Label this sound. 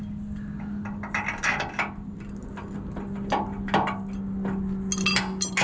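leaf spring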